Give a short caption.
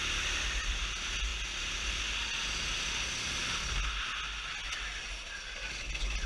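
Go-kart engine running hard at racing speed, heard from onboard with heavy wind buffeting on the microphone.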